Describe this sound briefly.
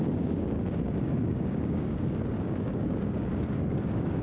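Wind rushing over a microphone mounted on the outside of a 2013 Scion FR-S, mixed with the steady rumble of tyres and engine as the car drives at speed.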